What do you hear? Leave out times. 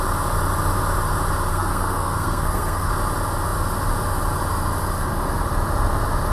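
Steady drone of a small single-engine light aircraft's piston engine and propeller in cruise flight, heard from inside the cockpit with a hiss of rushing air. The engine is running normally, its oil, cylinder-head temperature and fuel readings all in the green.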